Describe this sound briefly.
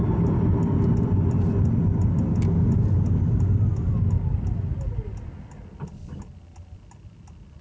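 Honda e electric car driving, heard from beside its rear-mounted electric motor.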